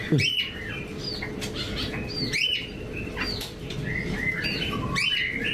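Several caged songbirds chirping and calling in many short, hooked notes that overlap, with a few brief wing flutters. A steady low hum runs underneath.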